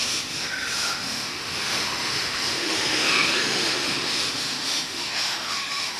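Steady rasping scrubbing of a tarpaulin being worked over by hand on a concrete floor, with faint voices.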